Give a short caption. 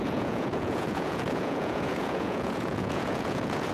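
Strong wind blowing across the camera microphone: a loud, steady buffeting rumble with no letup.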